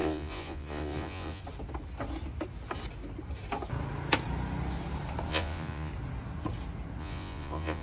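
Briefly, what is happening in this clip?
Food-preparation clatter: scattered sharp clicks and knocks over a steady low hum.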